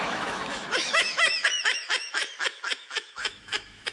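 A person laughing: a breathy, hissing snicker, then a run of quick high-pitched "ha" pulses, about four a second, that fade toward the end.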